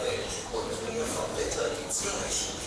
berlin, am treptower park: kaufhaus - the city, the country & me: department store
short soundwalk through a department store: department store news, sound of refrigerators, visitors, advertising announcements, department store wheather report
the city, the country & me: june 4, 2011
4 June, 16:00